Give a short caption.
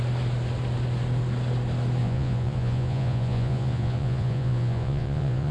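2021 Sea-Doo FishPro jet ski running steadily at speed, its engine hum holding one pitch under the rush of wind on the microphone and water spray off the hull.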